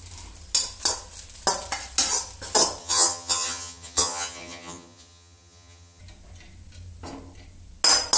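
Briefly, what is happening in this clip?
A metal utensil scraping and clinking against a steel kadhai and plate as cooked sabudana khichdi is spooned out: scattered clinks and scrapes.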